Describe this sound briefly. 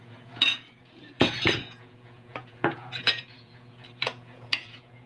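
Eating utensils clinking and scraping against a plate, a string of about nine separate sharp clinks, over a steady low hum.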